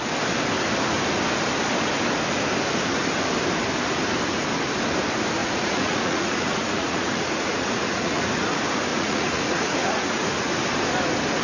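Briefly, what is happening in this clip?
Whitewater of the Kootenai River's falls and rapids rushing.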